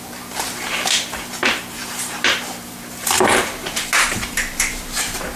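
Damascus cleaver chopping through a roasted chicken on a wooden cutting board: several sharp knocks and cuts spaced about a second apart, the loudest about three and a half seconds in.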